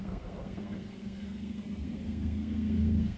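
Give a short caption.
Off-road competition truck's engine running under load as it drives past.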